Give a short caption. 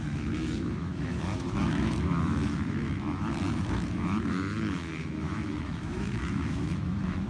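Several motocross dirt bike engines revving on the track, their pitch rising and falling as they ride and take the jumps.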